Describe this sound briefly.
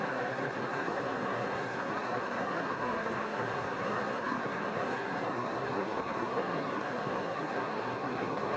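Heavy machinery running steadily: a constant, unchanging hum and hiss.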